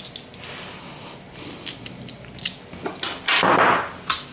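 Small sheet-metal light-fixture parts clinking and rattling as they are handled, with light scattered clicks and a louder double clank about three and a half seconds in.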